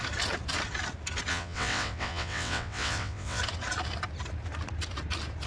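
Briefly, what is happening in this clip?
Long-handled iron rake dragged and chopped through dry, cloddy soil.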